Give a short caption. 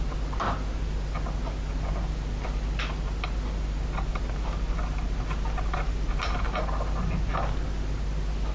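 Light metallic clicks and taps of a tiny nut being threaded by hand onto a small steel drive crank.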